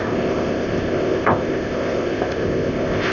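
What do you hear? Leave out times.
Air compressor running with a steady motor hum.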